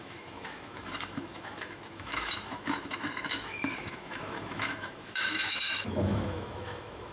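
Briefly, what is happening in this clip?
Irregular clinks and clatter of dishes and utensils being handled on a granite kitchen counter.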